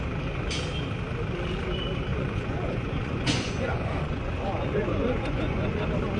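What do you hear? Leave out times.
A stationary ambulance's engine idling steadily under the murmur of a crowd.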